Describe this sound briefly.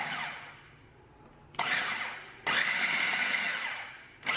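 Food processor pulsing butter, flour and egg yolk into tart-crust crumbs: about nine short runs of the motor and blade, the last one the longest. A few sharp clicks from the bowl and lid come first.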